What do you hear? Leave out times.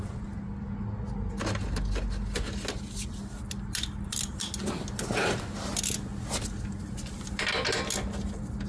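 Hand ratchet clicking on the back-strokes while a suspension nut is loosened.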